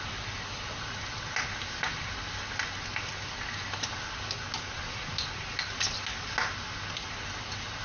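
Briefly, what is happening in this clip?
Burning wood fire crackling: a steady hiss broken by irregular sharp pops and snaps, some clusters of several quick cracks together.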